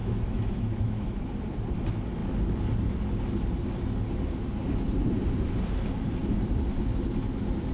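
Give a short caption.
Steady low rumble of wind buffeting the microphone during a bicycle ride, with a few small clicks and knocks.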